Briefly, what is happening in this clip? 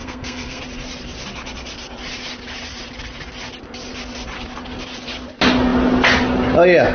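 Sanding block wrapped in 120-grit paper rubbed back and forth by hand over body filler on a car panel, feathering the filler edges, heard as faint repeated scraping strokes.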